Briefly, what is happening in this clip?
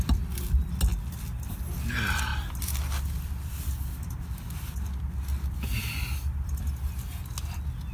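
A copper pipe being handled and worked into a fitting.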